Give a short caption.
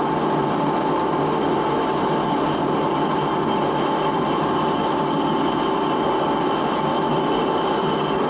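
Edgwick lathe spinning up with its four-jaw chuck.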